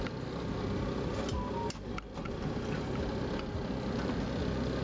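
Puff puff dough balls deep-frying in hot oil in a steel pot: a steady sizzle with frequent crackling pops, dipping briefly about two seconds in.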